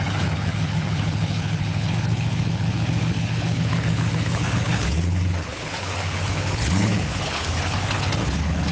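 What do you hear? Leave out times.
Chevy K10 pickup's engine running steadily under load as the truck drives through a river.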